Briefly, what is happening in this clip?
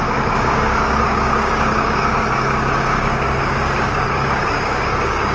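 Diesel engine of a Stewart & Stevenson LMTV military truck running steadily as the truck moves slowly forward.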